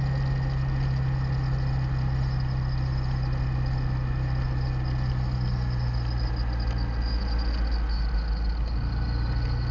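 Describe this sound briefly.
Motorcycle engine running at a steady cruise, with a constant rush of wind and road noise.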